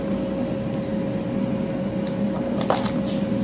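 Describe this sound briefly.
A metal fork scooping thick hummus out of a plastic tub, with a few sharp clicks and taps of fork on tub and bowl, over a steady kitchen-appliance hum.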